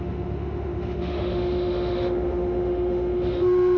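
Canal tour boat's engine running with a steady hum over a low rumble, getting louder about three and a half seconds in.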